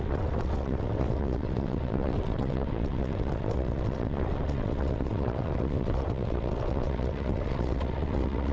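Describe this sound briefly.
Steady wind rushing over the microphone of a camera on a road bike riding at speed.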